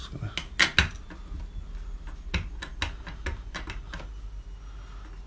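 Clear acrylic stamp block and ink pad handled on a craft mat: a string of light clicks and taps as the stamp is inked, the sharpest two about half a second in.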